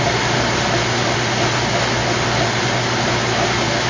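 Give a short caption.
Whirlpool-built direct drive top-load washer in its final rinse spin: the tub spins at speed with a steady low motor hum and whir.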